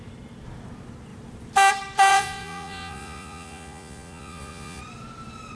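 Two short, loud horn toots in quick succession about one and a half seconds in, over a steady low rumble.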